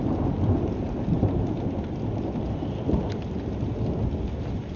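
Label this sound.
thunder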